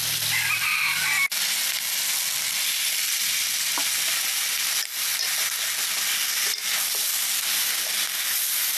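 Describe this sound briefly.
Chicken feet sizzling as they fry in a wok, with a metal spatula stirring them and clicking and scraping against the pan.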